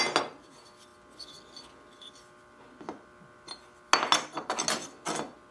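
Thin aluminum plates and metal parts clinking and clattering as they are handled and set down on a wooden workbench: a sharp clatter just after the start, a few faint taps, then a quick run of clinks about four seconds in.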